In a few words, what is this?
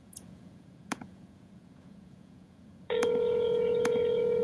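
ringback tone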